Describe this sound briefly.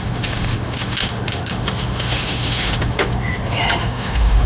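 Rummaging through a freezer: plastic storage containers and frozen packages being shifted, giving many light clicks and clatters, a short rustle, and a couple of soft thumps.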